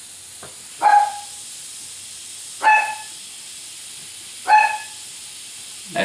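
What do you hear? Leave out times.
A dog barking in the background.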